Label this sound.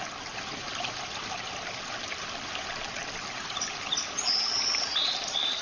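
stream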